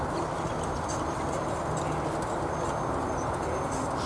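Hoofbeats of a pair of harness ponies trotting on a sand arena while pulling a carriage, soft irregular footfalls over a steady background rumble.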